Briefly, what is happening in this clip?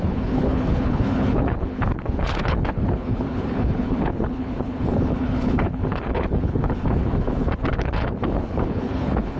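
Strong wind buffeting the microphone over the steady hum of a tugboat's engines running.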